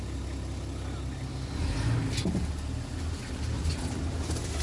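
Safari vehicle's engine running with a steady low rumble that gets louder about two seconds in, with a single knock shortly after.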